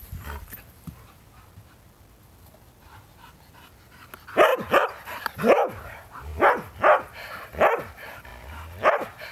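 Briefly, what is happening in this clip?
Dog barking.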